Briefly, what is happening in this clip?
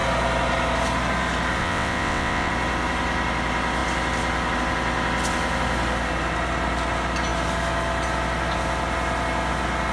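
Fire engine's diesel engine running steadily while it drives the pump feeding the firefighters' hose, a constant even hum.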